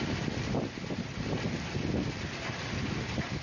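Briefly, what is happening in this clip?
Heavy rain mixed with hail pelting wet pavement, a dense steady hiss.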